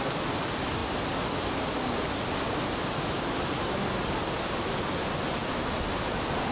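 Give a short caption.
Waterfall pouring into the stream pool below it, a steady, even rushing of water.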